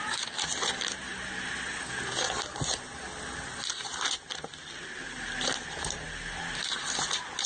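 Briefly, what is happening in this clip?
Glossy catalogue pages being handled and turned, giving irregular crisp paper rustles and snaps.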